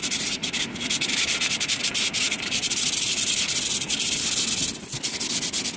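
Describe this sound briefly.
Sandpaper rubbing over the outside of a brass bowl in quick back-and-forth strokes, a steady scratchy rasp in runs broken by several short pauses.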